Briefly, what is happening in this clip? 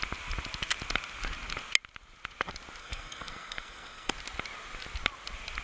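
Water spattering and splashing right against the camera, a dense patter of drops over a rushing, rumbling wash.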